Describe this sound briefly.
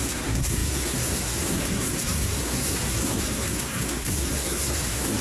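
Slices of buttered Mallorca bread sizzling on a hot griddle plate.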